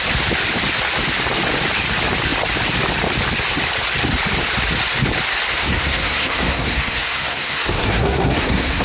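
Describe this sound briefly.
Tall waterfall spilling and splashing down a rock face, a continuous rush of water, with wind buffeting the microphone in gusts.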